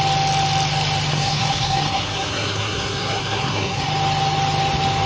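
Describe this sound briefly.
Farmall M tractor's four-cylinder engine running steadily to drive a PTO generator, with a constant high whine over the engine sound.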